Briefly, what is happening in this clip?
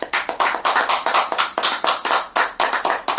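Hand clapping.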